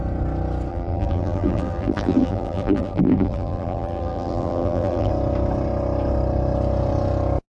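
A motorboat engine running steadily, with a few sharp knocks a little before the middle. The sound cuts out completely for a moment about seven and a half seconds in.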